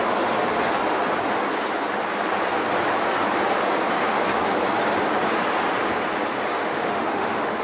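Sea surf washing over shore rocks: a steady rushing wash that swells a little about halfway through.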